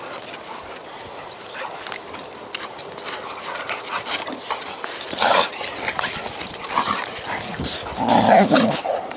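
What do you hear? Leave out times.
A Labrador puppy and a Doberman play-fighting in snow: paws scuffling and crunching in the snow.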